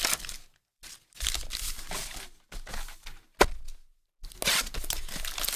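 Plastic wrap crinkling and tearing as a shrink-wrapped trading card box is unwrapped and opened, in bursts with short pauses. A single sharp knock about three and a half seconds in.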